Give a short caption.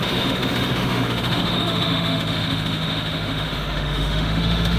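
New Holland L85 diesel tractor running a PTO-driven two-stage snowblower while clearing snow: a steady engine drone mixed with the whoosh of the blower.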